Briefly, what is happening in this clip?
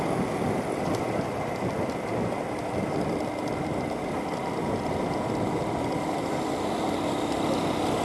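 Steady running noise of a moving road vehicle: engine hum mixed with tyre and road noise, even throughout.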